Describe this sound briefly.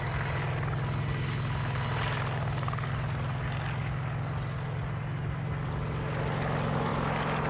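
Kamov Ka-26 helicopter in low flight, its two radial piston engines running with the beat of its coaxial rotors.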